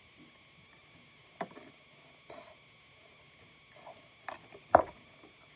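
Scattered small sounds of someone eating instant cup noodles with a plastic fork: chewing and mouth noises and the fork against the paper cup, with one sharper, louder click about four and a half seconds in.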